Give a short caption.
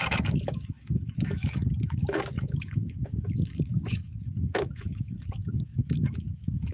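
Sea water lapping against the hull of a wooden outrigger boat with a steady low rumble of wind and water, broken by a few short knocks and splashes as a longline is hauled in by hand over the side.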